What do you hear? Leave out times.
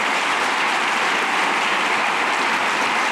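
Sustained applause from a large audience, an even clapping that holds steady.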